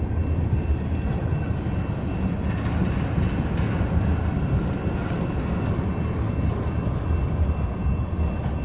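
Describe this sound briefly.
Tank cars of a loaded ethanol train rolling past: a steady low rumble of steel wheels on rail, with a thin steady high tone over it.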